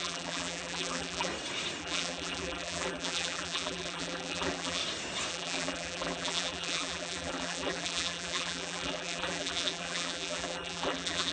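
Stainless steel wire mesh weaving looms running: a steady mechanical clatter with a stronger knock about every second and a half.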